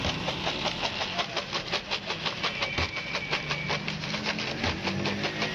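Seasoned french fries being tossed in a plastic bowl: they rattle against its sides in quick, even strokes, about four or five a second, over a steady low mechanical hum.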